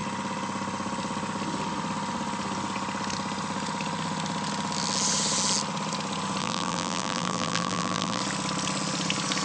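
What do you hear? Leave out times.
Boat's Mercury outboard motor running steadily at trolling speed, with water wash.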